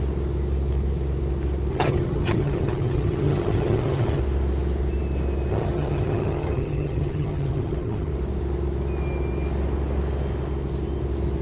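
Steady low outdoor rumble with a faint steady hum above it, and two sharp clicks about two and two and a half seconds in.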